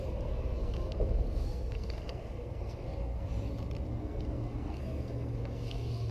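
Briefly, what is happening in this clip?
A steady low outdoor rumble, with a faint wavering tone over it and a few small clicks and rustles of handling.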